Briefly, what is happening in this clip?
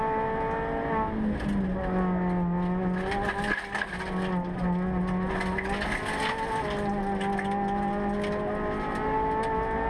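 Suzuki Swift Sport rally car's 1.6-litre four-cylinder engine heard from inside the cabin, running hard on a stage with the revs rising and falling.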